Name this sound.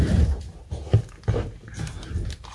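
plastic packaging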